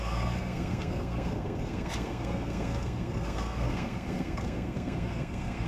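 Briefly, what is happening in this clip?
Diesel engines of a Mahindra 575 DI tractor and a JCB 3DX backhoe loader running, a loud steady rumble with a few faint clanks.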